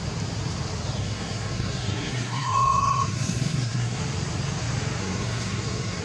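Steady low rumble, with one short whistle-like call about two and a half seconds in, held for under a second and rising slightly in pitch.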